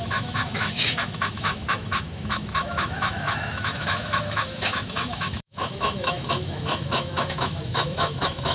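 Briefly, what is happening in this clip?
Engine valve being hand-lapped into its seat in a Suzuki F6A cylinder head with coarse grinding compound.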